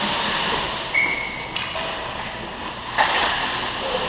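Ice hockey play around the goal: skates scraping on the ice and sticks clattering under a steady hiss, with a sharp knock about three seconds in and a brief high tone just after one second.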